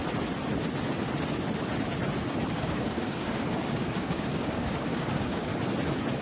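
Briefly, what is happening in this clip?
Waterfall and rock cascades: water falling and spilling over boulders, a steady, even noise without pause.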